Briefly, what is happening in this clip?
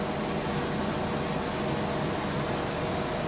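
Steady mechanical din of a running TPE underwater pelletizing extrusion line, an even whir with a faint constant hum in it.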